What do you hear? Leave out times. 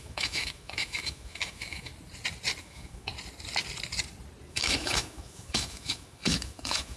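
Pen scratching across a paper disc in faint, quick strokes.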